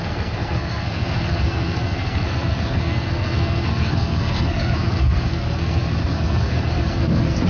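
Truck engine idling steadily close by. A short low thump comes about four and a half seconds in.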